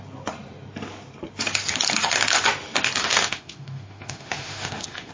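Snack packaging crinkling as it is handled, with a dense burst of crackling about one and a half to three and a half seconds in and lighter crinkles around it.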